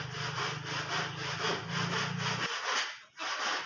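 Hand saw cutting through an old painted wooden door-frame timber in quick back-and-forth strokes, about four a second, with a brief pause about three seconds in.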